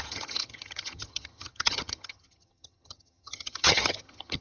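Foil Pokémon booster pack wrapper being torn open and crinkled by hand, a crackling rustle that dies away for about a second halfway through and comes back louder near the end.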